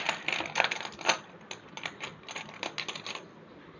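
Spellex Junior plastic letter tiles clicking and clattering against each other as a hand stirs through them in the game box to draw one. A quick, irregular run of light clicks that stops about three and a half seconds in.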